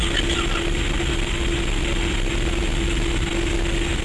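Boeing 787-8 Dreamliner heard from inside the cabin while taxiing: a steady engine drone with a constant hum over a low rumble. A brief clink sounds right at the start.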